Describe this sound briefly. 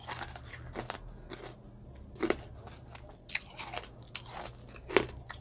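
Close-miked crunchy biting and chewing.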